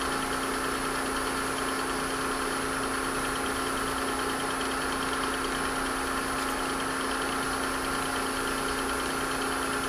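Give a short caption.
Powermatic 3520 wood lathe running with a vacuum chuck holding the bowl: a steady machine hum.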